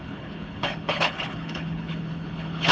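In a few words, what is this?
replenisher unit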